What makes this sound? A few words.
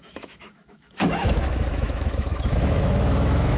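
lawn mower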